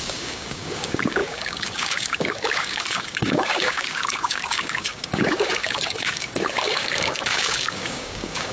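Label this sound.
water splashing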